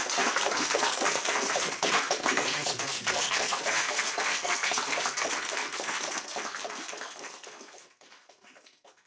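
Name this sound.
audience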